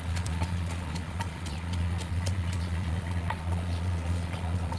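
Wooden pestle knocking in a wooden mortar as food is pounded: light, scattered knocks with one sharper knock about three and a half seconds in. Over a steady low hum, with small crackles from the wood fire.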